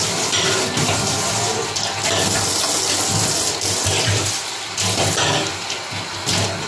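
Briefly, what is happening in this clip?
Water running from a kitchen tap into a stainless steel sink while the basin is rinsed with a cloth, with several brief louder splashes.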